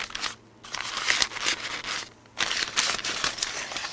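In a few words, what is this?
butcher paper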